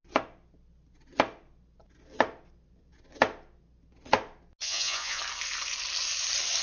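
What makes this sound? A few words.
knife chopping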